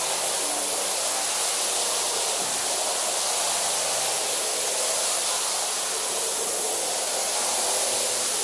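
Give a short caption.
Pressure washer jet spraying onto a mud-soaked rug: a steady hiss of high-pressure water and spray.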